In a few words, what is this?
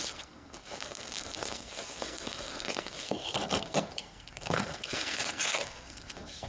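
tape tearing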